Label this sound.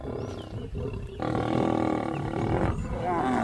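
lion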